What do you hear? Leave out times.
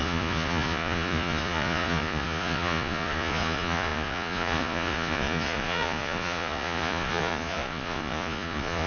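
Freight train of tank wagons rolling past, a steady loud running noise of wheels on rails with scattered wheel clicks over the track.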